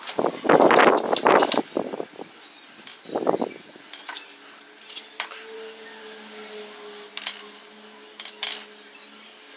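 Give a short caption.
Small steel bolts, nuts and screws clinking and rattling against each other as they are handled and set down on a tile floor.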